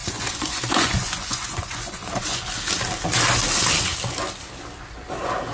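Clear plastic film crinkling as it is peeled and handled off a cardboard box lid, with a sharp tick about a second in and a louder rustle around three and a half seconds in.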